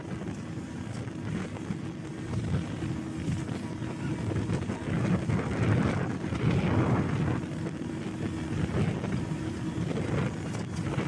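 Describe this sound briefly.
Motorboat under way at speed: its engine drones steadily beneath wind buffeting the microphone in irregular gusts.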